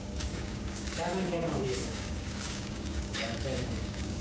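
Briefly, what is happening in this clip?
Indistinct background voices over a steady low hum, with soft crinkling of parchment paper being pressed and folded by gloved hands.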